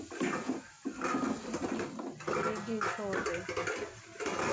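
A wooden spatula stirring and scraping thick curry around a metal cooking pot, clattering irregularly against its sides and bottom while the dish is cooked down.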